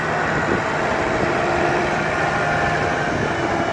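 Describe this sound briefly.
New Holland Blue Power tractor's diesel engine running under load as it pulls a Horsch seed drill through tilled soil.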